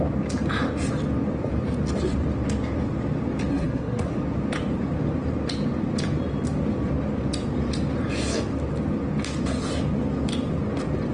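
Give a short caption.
Close-up eating sounds of braised chicken legs being pulled apart and chewed: wet mouth sounds with scattered short crackles and smacks. A steady background noise runs underneath.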